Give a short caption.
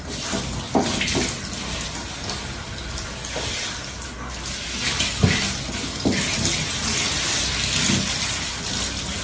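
Water running from a handheld shower head onto a dog in a shower stall: a steady hiss of spray with a few short knocks.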